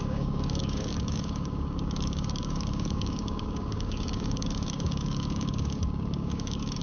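Boat motor running steadily at trolling speed, a low even hum, with a light knock about five seconds in.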